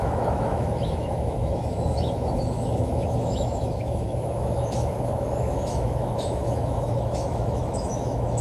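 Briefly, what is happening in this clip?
Steady low outdoor background noise.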